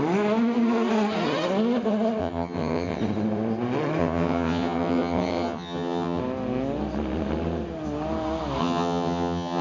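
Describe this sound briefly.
Super GT GT500 race car engines revving hard and falling back over and over.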